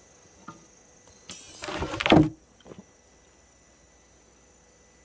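A steady, faint, high insect chirr, with a brief scraping rustle about one and a half seconds in that lasts under a second.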